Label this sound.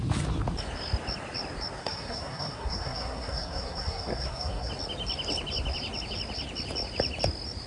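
wildlife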